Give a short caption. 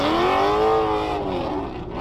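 Drift car engine revving up and down over and over.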